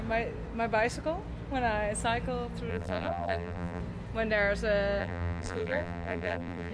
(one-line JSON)
{"title": "Schenkkade, Binckhorst, Den Haag - TL-Interviews#2, Binckhorst. Den Haag", "date": "2012-05-25 12:51:00", "description": "Interviews about surrounding sounds on Schenkviaduct. Binckhorst. Den Haag", "latitude": "52.08", "longitude": "4.33", "altitude": "1", "timezone": "Europe/Amsterdam"}